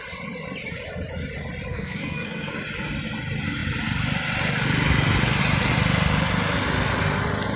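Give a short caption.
Engines of heavily loaded trucks labouring as they crawl up a steep, sharp bend, growing louder at times as the trucks draw nearer.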